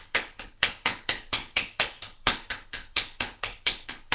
Sound effects > Human sounds and actions
Applause 8 (clapping arm)
Applaud, clap, clapping, FR-AV2, individual, Rode, solo, Solo-crowd, Tascam, XY